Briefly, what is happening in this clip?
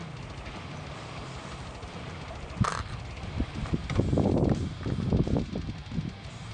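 Plastic clicks and rattles from a hand rummaging through an open clear plastic tackle box of small lead jig heads.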